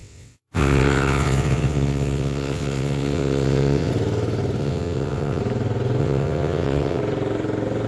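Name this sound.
motorcycle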